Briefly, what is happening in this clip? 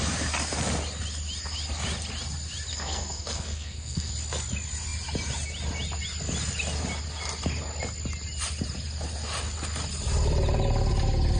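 Elephant calls.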